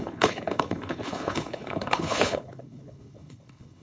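Hands rummaging through a zippered makeup bag: cosmetics and brushes clicking and rustling against each other in a quick run of small clicks, which dies down to a few faint clicks after about two and a half seconds.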